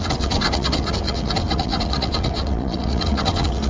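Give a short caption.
A coin scratching the coating off a scratch-off lottery ticket in quick, continuous scraping strokes, uncovering the winning numbers.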